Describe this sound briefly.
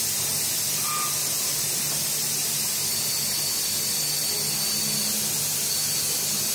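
CNC lathe drilling steel with a U drill: a steady hiss of coolant spray and cutting over the low hum of the running spindle.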